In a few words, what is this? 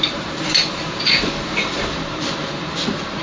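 clinks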